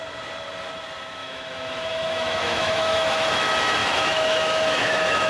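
Trenitalia E464 electric locomotive passing close by: a steady electric whine of several tones over the rumble and hiss of the running gear, growing louder from about one and a half seconds in as it nears.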